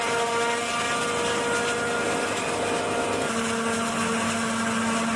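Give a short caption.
New Holland FX48 forage harvester chopping standing maize, its machinery running with a loud, steady whining drone, with a tractor engine running alongside.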